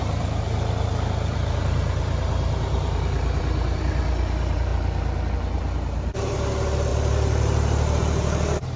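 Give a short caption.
Pickup truck engine running while it tows a trailer, heard as a string of short clips that cut abruptly from one to the next. Each clip holds a steady low engine drone.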